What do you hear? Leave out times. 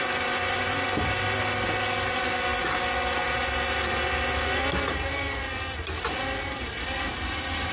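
A spatula stirring curry in a frying pan on a portable gas stove.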